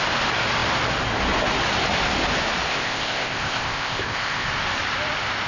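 Steady rushing wind noise, even throughout with no distinct events.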